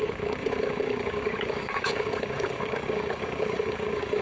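A small engine running steadily with an even hum, and a couple of faint clicks about two seconds in.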